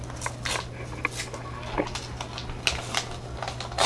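Paper rustling and crinkling as a greeting card and its envelope are handled and opened: a string of short, irregular crackles over a faint steady hum.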